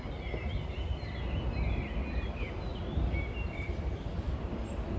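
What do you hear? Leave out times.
Small songbirds chirping, many short high notes throughout, over a low steady outdoor rumble.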